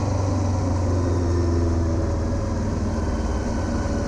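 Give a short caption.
Kawasaki Versys 650's parallel-twin engine running while under way.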